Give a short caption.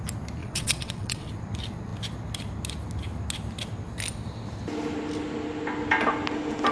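Sharp metal clicks and taps as a cap screw is handled against a steel tool clamp.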